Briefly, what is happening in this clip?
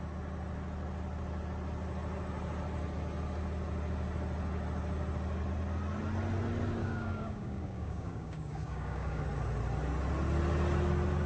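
Old Scania truck's diesel engine pulling up a grade, heard from inside the cab.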